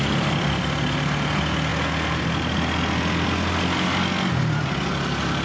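Engine of a moving passenger vehicle heard from inside its open-sided cab, running steadily under wind and road noise. The engine note shifts briefly about four seconds in, then settles again.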